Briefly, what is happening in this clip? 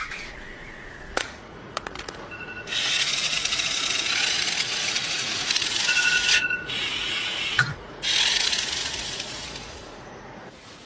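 A homemade chain-reaction machine running through its steps: a steady hum with several loud clattering hits and swishes from its swinging lever and moving parts.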